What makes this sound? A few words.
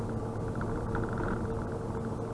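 truck engine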